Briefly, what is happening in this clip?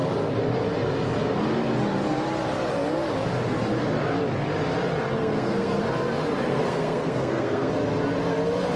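A pack of dirt-track modified race cars running laps, several V8 engines at high revs. Their wavering pitches overlap continuously as the cars come round.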